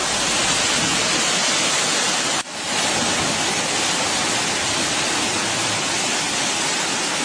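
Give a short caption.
Floodwater rushing down a street in a steady torrent.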